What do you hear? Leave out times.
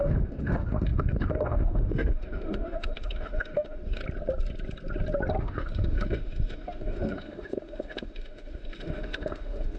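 Water sloshing and gurgling around an underwater camera, heard from below the surface.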